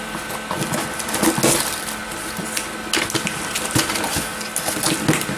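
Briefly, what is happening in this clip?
A cardboard parcel being opened by hand.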